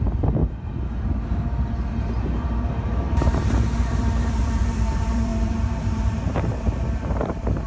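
CN double-stack intermodal train rolling past, its rear-end distributed-power diesel locomotive going by: a loud steady engine rumble with held whining tones over it, a hiss that swells about three and a half seconds in, and a few wheel clicks. The sound drops off abruptly near the end.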